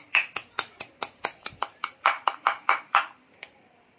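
Stone pestle pounding garlic cloves in a stone mortar: a quick run of sharp knocks, about four or five a second, loudest near the end. It stops a little after three seconds in, with one last light tap.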